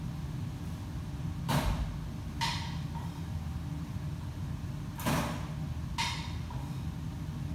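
Kitchen work noise: a steady low hum with a few sharp clatters of cookware, two of them ringing briefly. A louder, longer clatter comes near the end.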